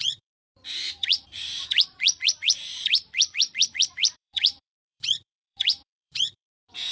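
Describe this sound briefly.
Common tailorbird calling.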